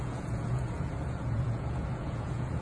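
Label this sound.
car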